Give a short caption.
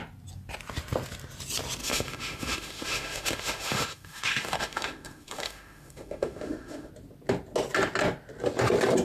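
Playing cards and small game pieces handled and slid into a plastic storage box: irregular rustling, scraping and light clicks.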